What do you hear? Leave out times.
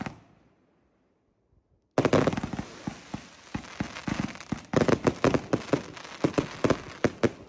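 Consumer firework compound cakes firing in quick succession.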